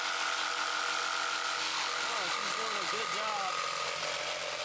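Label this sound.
jigsaw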